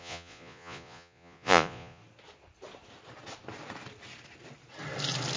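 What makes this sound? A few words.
water tap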